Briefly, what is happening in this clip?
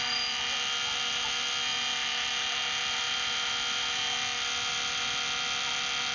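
Benchtop mini lathe running under power as it takes a cut, its motor and gears giving a steady whine.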